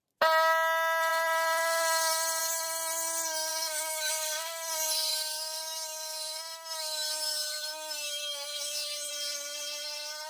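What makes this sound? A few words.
cut-off tool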